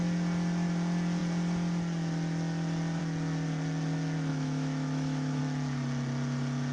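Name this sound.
radial engine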